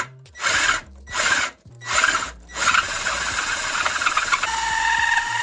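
Cordless drill in second speed turning a 68 mm hole saw into a subwoofer box: four short bursts of cutting, then continuous cutting from about halfway, with a steady squeal setting in near the end. The friction heats the cut enough to make smoke.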